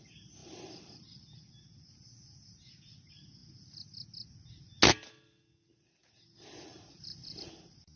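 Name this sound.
air rifle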